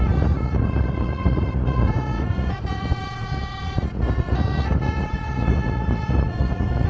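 A coach's basuri horn, a multi-tone air horn, plays a tune of held notes that step from pitch to pitch, over a steady low road rumble.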